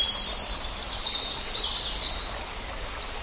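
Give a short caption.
Small birds calling in many short, high chirps and trills over a steady, even hiss of flowing water from a small river.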